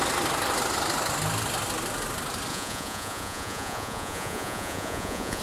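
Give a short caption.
City bus diesel engine running close by, a steady low rumble with general traffic noise around it.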